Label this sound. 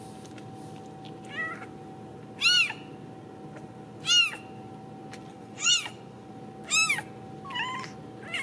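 kitten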